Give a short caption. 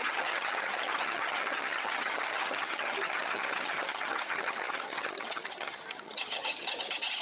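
Crowd of onlookers applauding.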